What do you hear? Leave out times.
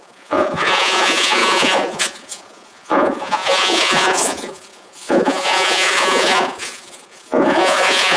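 Hand plane taking full-length strokes along a wooden board, shaving it.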